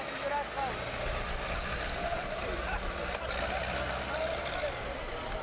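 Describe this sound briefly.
Tractor diesel engine idling steadily close by, under a continuous din of crowd voices.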